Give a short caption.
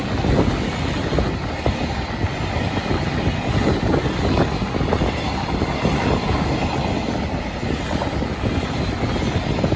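Long JR Freight container train rolling past, its wagon wheels running over the rails with a steady rumble and faint knocks.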